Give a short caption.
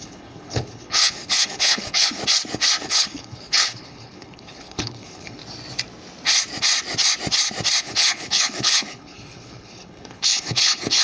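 Hand-squeezed rubber bulb air blower puffing air at a compact camera's lens unit to blow the dust off.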